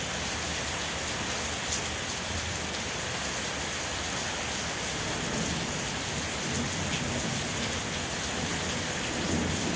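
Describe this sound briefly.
Steady heavy rain.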